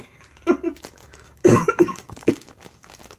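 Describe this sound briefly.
Paper and plastic packaging rustling and crinkling as items are handled in a box.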